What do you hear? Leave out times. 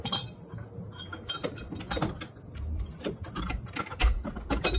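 Irregular metallic clinks and rattling as a trailer tongue jack and its safety chains are handled.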